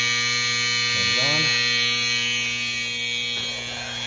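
Alarm buzzer of a Whitewater DF-series aerobic septic control panel sounding, a harsh, shrill steady buzz that starts suddenly as the panel's switch is worked, over a low electrical hum.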